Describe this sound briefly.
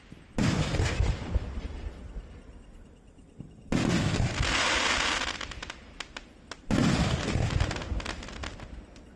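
3-inch aerial display shells bursting.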